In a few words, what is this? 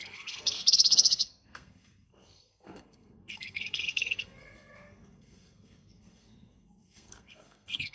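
babbler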